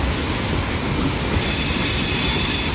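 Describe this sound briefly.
Loaded freight train container wagons rolling past close by.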